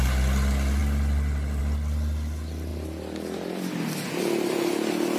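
Mercedes-Benz L911 truck's diesel engine driving past: a deep, steady drone that fades away about three and a half seconds in.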